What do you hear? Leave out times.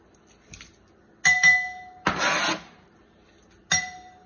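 A knife scraping and tapping chopped vegetables off a plastic cutting board into a glass mixing bowl, with the glass bowl clinking and briefly ringing.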